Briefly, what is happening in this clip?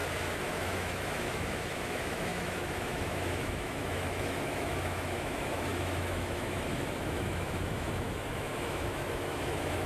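LORAM RG311 rail grinder passing at work, its grinding stones on the rail making a continuous loud grinding hiss over a steady low hum from its engines.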